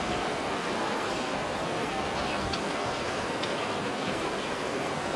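Sydney single-deck electric suburban train (Red Rattler) running slowly round curved track: a steady, even rolling noise with no clear beat, with a few faint short high squeaks.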